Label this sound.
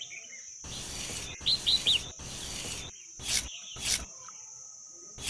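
trowel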